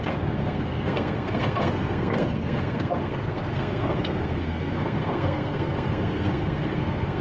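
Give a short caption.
Caterpillar 320B excavator's diesel engine running.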